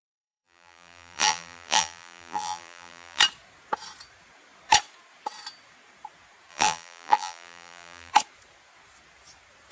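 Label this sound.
knocking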